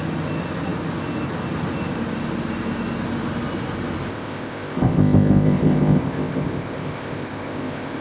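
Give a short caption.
Steady engine and road hum heard inside a Solaris Urbino 18 articulated city bus on the move.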